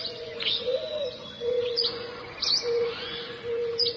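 Birds chirping: short, sharp, high chirps about once a second over a lower held, wavering note.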